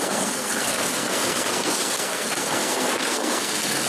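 Wheeled wire-mesh poultry transport cages, loaded with young hens, rattling and clattering continuously as they are rolled across a concrete floor.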